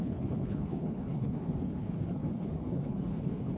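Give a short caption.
Steady airliner cabin noise in flight: an even, low rumble of engines and airflow that does not change.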